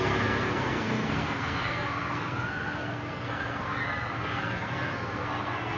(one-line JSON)
{"title": "Aly., Ln., Sec., Xingnan Rd., Zhonghe Dist. - Outside the school", "date": "2012-02-14 15:55:00", "description": "Outside the school, Traffic Sound, Many elementary school students, Sony ECM-MS907+Sony Hi-MD MZ-RH1", "latitude": "24.99", "longitude": "121.51", "altitude": "18", "timezone": "Asia/Taipei"}